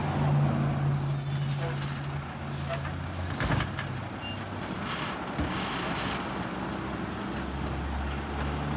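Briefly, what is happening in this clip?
Mack LR garbage truck with a Heil automated side-loader body working a curbside pickup.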